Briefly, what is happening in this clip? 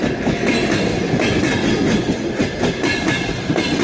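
Passenger train coaches passing close by at speed: wheels clattering over the rail joints in a rapid, irregular stream of clicks over a steady rolling rumble.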